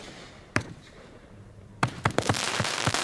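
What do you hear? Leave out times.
Fireworks display.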